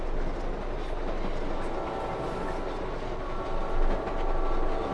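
Passenger train running at speed: a steady rumble and rattle of wheels on rails, with a steady high ringing tone coming in about two seconds in.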